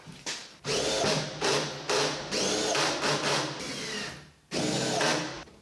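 Cordless drill driving screws into wooden strapping, its motor whining up to speed in two runs: a long one with short pauses, then a shorter one near the end.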